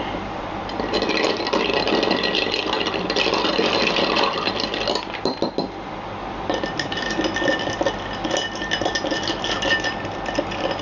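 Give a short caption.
Glasses and bottle clinking and knocking as drinks are mixed with Sprite.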